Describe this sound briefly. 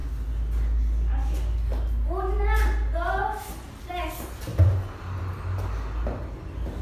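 A girl's voice speaking in short bursts.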